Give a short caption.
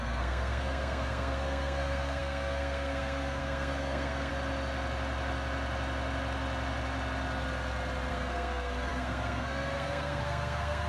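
Tandem-axle dump truck's diesel engine running.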